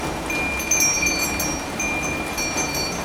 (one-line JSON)
{"title": "Utena, Lithuania, balcony, rain", "date": "2012-08-10 14:50:00", "description": "rain in my balcony (if somebody would like to drop a bomb - it's right here) and happy chimes", "latitude": "55.51", "longitude": "25.59", "altitude": "122", "timezone": "Europe/Vilnius"}